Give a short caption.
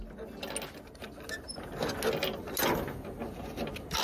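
Steel transport chain clinking and clanking against its hooks and a chain binder as it is drawn tight over a load of steel plates: many quick, irregular metal clicks.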